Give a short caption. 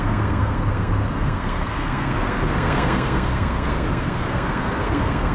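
Road traffic: cars passing along a town street.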